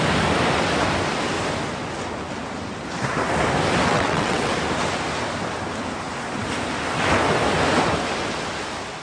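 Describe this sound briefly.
Waves washing in.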